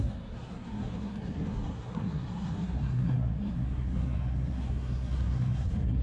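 An engine running steadily with a low hum and a rushing noise over it, growing louder about two and a half seconds in.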